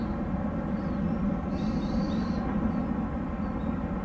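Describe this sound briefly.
A large ship's engines running with a steady low drone of evenly spaced tones, while small birds chirp in short high calls over it again and again.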